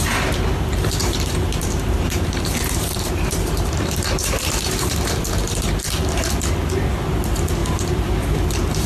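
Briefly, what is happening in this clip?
Close crackling of a Twix bar's foil wrapper being handled in the fingers.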